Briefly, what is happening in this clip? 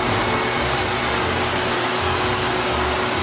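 Wall-mounted pet grooming dryer blowing air through its hose nozzle onto a husky's wet coat: a loud, steady rush of air with a faint steady whine.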